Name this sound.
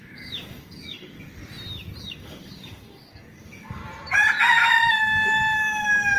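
rooster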